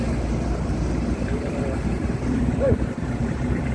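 The vehicle carrying the camera drives along with a steady low engine drone, road noise and wind noise.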